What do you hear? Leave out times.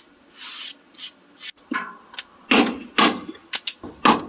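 Hammer striking a wood chisel to pare out a chainsaw-cut notch in a wooden post: a few scattered taps and scrapes.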